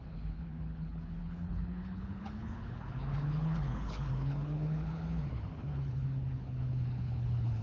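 Car engine running on the street, its hum rising in pitch over the first two seconds, then stepping down and up again a few times.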